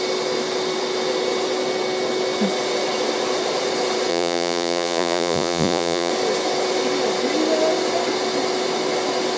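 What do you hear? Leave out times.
Vacuum motor running at a steady hum, sucking a honeybee swarm off a house eave through a long hose, with a few faint knocks over the top.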